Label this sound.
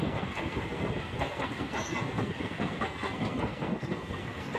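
train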